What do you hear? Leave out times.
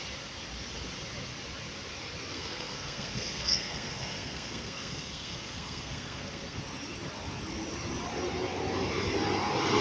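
City buses running along a busway amid steady traffic noise.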